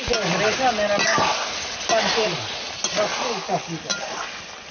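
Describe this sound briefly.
Food sizzling as it fries in a pan and is stirred, with a utensil clicking against the pan now and then.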